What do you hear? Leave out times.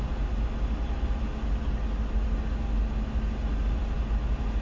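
A freight train of tank cars rolling steadily past, heard muffled from inside a car as a constant low rumble.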